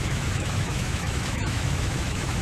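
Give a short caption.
Steady outdoor background noise with a low rumble, even and unchanging.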